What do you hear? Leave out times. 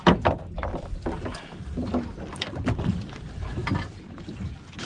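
Boat at sea: a steady low rumble with wind on the microphone, broken by scattered short knocks and taps.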